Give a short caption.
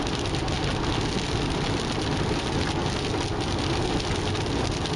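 Heavy rain falling on a car's roof and windshield, heard from inside the moving car, with the steady hiss of tyres on the wet highway beneath it.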